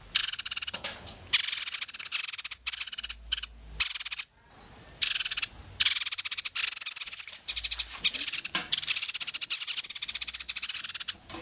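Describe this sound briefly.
Several young caged songbirds calling in a rapid, buzzy, high-pitched chatter that runs almost without break, with only brief pauses.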